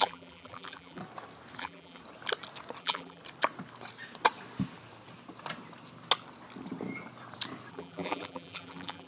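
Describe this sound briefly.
Close-up biting and chewing of firm green mango, a string of sharp, irregular crunches and mouth clicks.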